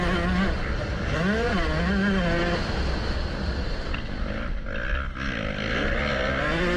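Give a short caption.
Motocross bike engine heard from onboard at race pace, its pitch climbing hard under throttle and falling away through gear changes and corners, over low wind rumble on the microphone.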